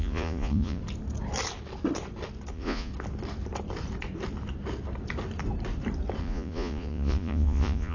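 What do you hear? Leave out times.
Close-miked crunching and chewing of pani puri: crisp fried puri shells cracked with the fingers and bitten, giving a run of small sharp crackles with several louder crunches, along with bites of raw green chilli.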